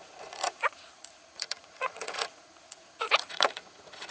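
Scattered small metallic clicks and ticks of a screwdriver working the screws that hold a DAT deck's tape mechanism in its metal chassis, coming in a few short clusters.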